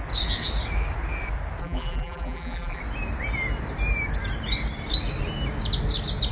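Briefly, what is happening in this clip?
Garden birds chirping and singing in short, scattered calls and trills, over a steady low background rumble.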